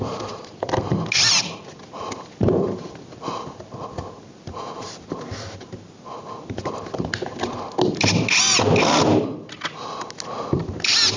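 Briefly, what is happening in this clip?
A cordless drill-driver running screws through an MDF board into the wooden jig and cap blank in several short spurts, between knocks and scrapes of wooden pieces and tools being handled on the workbench.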